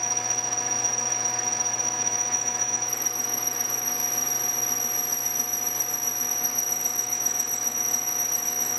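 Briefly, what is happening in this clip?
Metal lathe running as a deliberately dulled 3/8-inch twist drill bores into spinning brass bar stock; the dull edge keeps the drill from grabbing in the brass.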